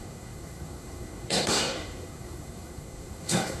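Two hand claps in quick succession, echoing in an underground parking garage.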